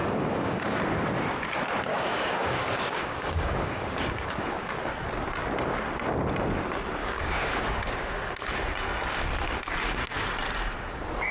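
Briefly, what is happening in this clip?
Ice hockey skate blades carving and scraping across rink ice, heard close up.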